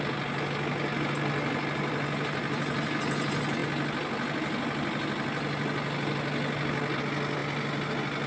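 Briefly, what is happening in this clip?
Toy tractor running steadily, a continuous engine-like hum as it pulls a trailer across the concrete.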